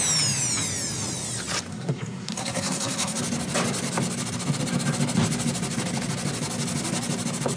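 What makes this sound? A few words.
sander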